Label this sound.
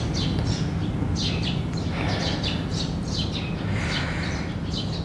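bird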